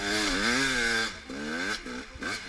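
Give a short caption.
Dirt bike engine revving, its pitch rising and falling again and again as the rider throttles on and off over rough ground.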